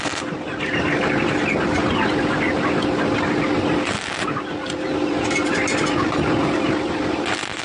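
Stick (arc) welding tack welds on steel rods: three brief bursts of arc hiss, just after the start, about four seconds in and near the end, each under half a second, over a steady low hum.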